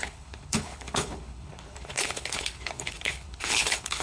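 A metallised anti-static bag crinkling in irregular sharp crackles as it is handled and a circuit board is taken out of it.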